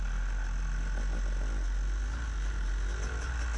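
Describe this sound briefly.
Yamaha YZ250 two-stroke dirt bike engine running steadily on the trail.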